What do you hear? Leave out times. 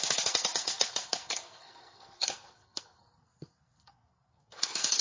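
Corded electric demolition hammer chiselling into rock, its rapid hammering running continuously.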